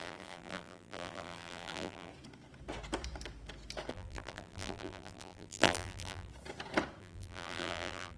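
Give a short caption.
Clear plastic blister packaging being handled: the rigid tray and the bag around the figure crinkle and click.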